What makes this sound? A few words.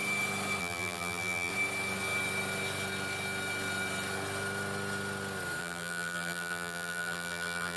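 lawn mower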